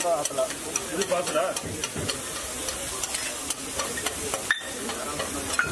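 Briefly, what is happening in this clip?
Beaten eggs sizzling on a hot oiled flat griddle while a metal spatula scrapes and stirs them, with frequent clicks and taps of the spatula on the iron plate.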